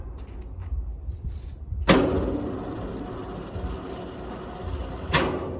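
Sawmill machinery with a steady low rumble, a sudden loud bang about one and a half seconds in that rings on and fades over a couple of seconds, and a second sharp bang near the end.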